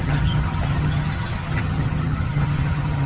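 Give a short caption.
Diesel engine of an asphalt paver running steadily with a low hum.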